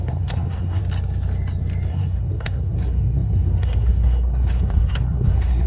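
Steady low rumble with a thin, steady high whine over it, and faint scattered clicks of metal parts as the front wheel's hub and axle are handled into the bike fork.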